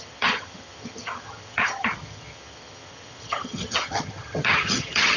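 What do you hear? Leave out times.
Chalk writing on a chalkboard.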